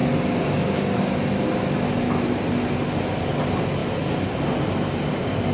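Steady mechanical hum and general noise on a busy elevated BTS Skytrain station platform, with no single sound standing out.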